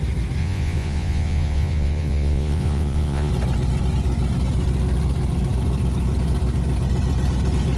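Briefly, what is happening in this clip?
Twin MerCruiser 500 big-block V8 marine engines idling together, a loud, steady, deep rumble.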